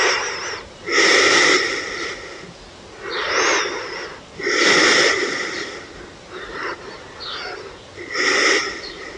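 A man breathing slowly and audibly in and out, about five soft breaths of around a second each with short pauses between them.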